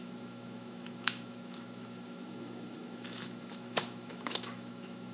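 A Pentax 18–135mm zoom lens being twisted off a Pentax K-5 DSLR's bayonet mount: a sharp click about a second in, a short scrape, then a click and a quick double click about two-thirds through, over a faint steady hum.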